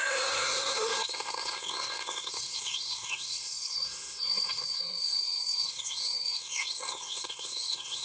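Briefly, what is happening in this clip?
Dremel rotary tool with a cut-off wheel cutting through model-railway rail at a joint.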